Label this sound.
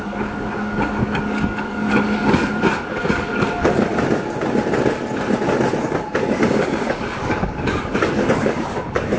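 passenger train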